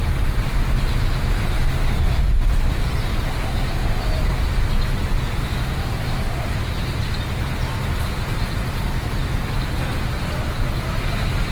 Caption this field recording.
Morning in the park, Traffic Sound, Birds singing, Binaural recordings